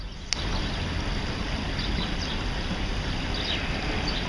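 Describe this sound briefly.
Floodwater from a broken water main running in a shallow stream over ice and snow.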